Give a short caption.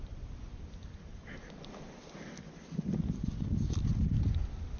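Water slapping on a plastic fishing kayak and handling noise on the camera.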